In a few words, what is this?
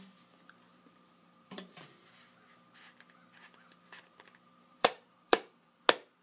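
drumstick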